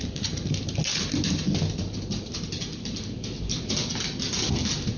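A dachshund's claws ticking and pattering on a hard floor as it scampers across the room, in quick irregular taps, after a sharp knock right at the start.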